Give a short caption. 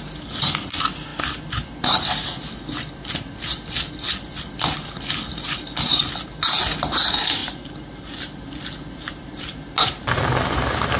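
Kitchen cooking sounds: a wooden spoon scraping and clicking in a bowl as seasonings are mixed.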